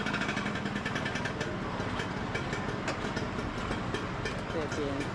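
Motorcycle engine running close by in slow street traffic, over the noise of a busy street with people talking; a voice comes in near the end.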